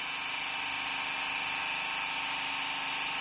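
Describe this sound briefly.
Electric hydraulic pump running with a steady hum and whine, driving a single-acting hydraulic cylinder under a load test.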